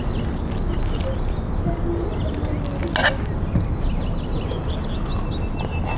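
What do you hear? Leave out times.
Wooden spatula knocking and scraping on a large steel frying pan as the dish is cut and served, with a few sharp clicks.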